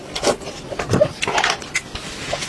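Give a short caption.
Close-miked eating of braised sheep head: wet slurping and sucking of meat off the bones, with chewing, in irregular bursts.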